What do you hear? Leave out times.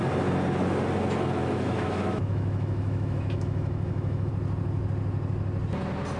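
A trawler's engine running with a steady low drone.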